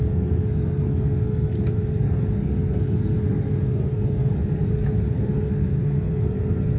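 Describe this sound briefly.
Cabin noise of a Boeing 787-8 in flight, heard from a window seat over the wing: a steady deep rumble of its Rolls-Royce Trent 1000 engines and rushing air, with a constant hum held on one note. A few faint clicks sound over it.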